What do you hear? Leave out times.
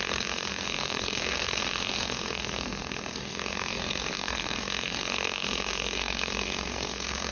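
Male silkworm moths fluttering their wings against a paper towel: a quiet, fast, ratchet-like rattling whir.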